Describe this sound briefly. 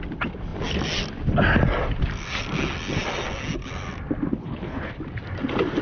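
Water sloshing and splashing against a jet ski's hull.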